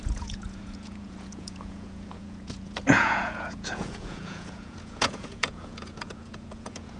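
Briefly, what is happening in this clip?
Water pouring off a rubber-mesh landing net as a netted trout is lifted from the pond.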